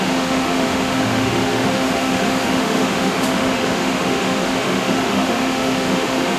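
Steady hum of a powered-up Fadal CNC control, its cooling fans running with a low drone underneath.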